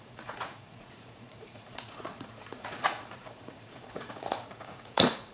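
Small cardboard box handled and turned over in the hands: faint scattered taps and scuffs of cardboard, with one louder, short, sharp scrape or tap about five seconds in.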